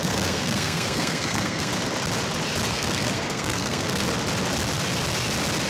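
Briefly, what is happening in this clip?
Mascletà firecrackers going off in a dense, unbroken rattle of bangs at ground level.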